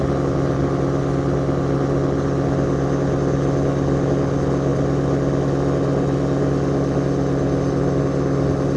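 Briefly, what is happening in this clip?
Ultralight aircraft engine running steadily at cruise power in flight, a constant drone with wind noise.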